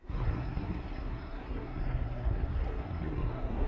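Steady drone of a firefighting aircraft's engines overhead, with a heavy low rumble, starting suddenly a quarter second in.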